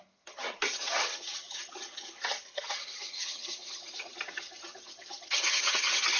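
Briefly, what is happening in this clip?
Rust being rubbed off an old Soviet steel wrench by hand with an abrasive, in spells of rapid scraping strokes broken by short pauses.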